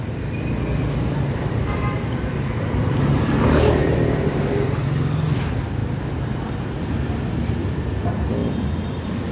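City street traffic, mostly motorbike engines running with a steady low rumble; one vehicle passes closer and is loudest about three and a half seconds in.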